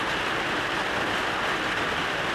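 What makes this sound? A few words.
rain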